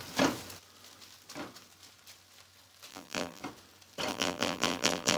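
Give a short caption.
Rice sizzling in a hot pan with a little water added to moisten it.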